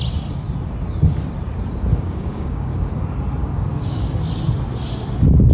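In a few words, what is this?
bird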